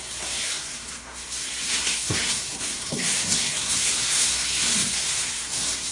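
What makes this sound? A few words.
shower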